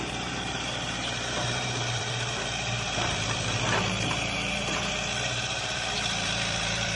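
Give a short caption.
Diesel engine of a Cat tracked hydraulic excavator running steadily as the boom and bucket work, its low hum shifting slightly in pitch.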